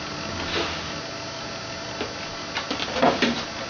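Low steady room tone, broken by two brief clicks or handling knocks a little after three seconds in.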